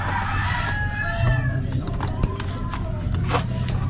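A rooster crowing: one long call that trails off a little under two seconds in.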